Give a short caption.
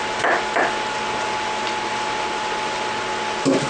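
Kitchen knife chopping a small radish on a cutting board.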